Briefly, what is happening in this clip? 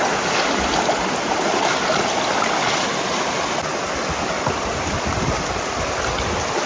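Shallow rocky stream rushing over stones, with splashing and low thuds as hands work a fish in the water.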